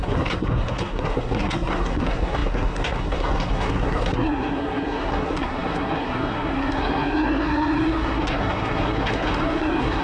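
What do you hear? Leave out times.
Jeep Wrangler JKU Rubicon driving along a rough dirt four-wheel-drive track: steady engine and tyre rumble with frequent sharp knocks and rattles.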